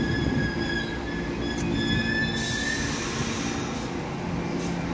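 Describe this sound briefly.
R211T open-gangway subway train running into the station over a steady low rumble and hum.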